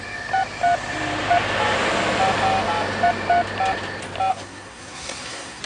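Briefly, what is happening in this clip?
Touch-tone telephone being dialed: a quick, irregular run of about a dozen short two-note key tones over a low steady hum.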